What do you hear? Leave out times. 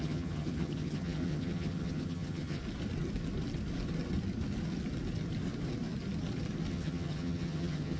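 Heavy storm rain with hail drumming steadily on a car's roof and windshield, heard from inside the car as a dense, unbroken din.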